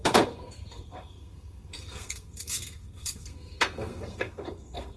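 Metal hand tools clinking and clattering as a ratchet wrench with an extension is fitted onto a motorcycle highway-peg clamp bolt, with a loud clank near the start and scattered clicks and knocks after it.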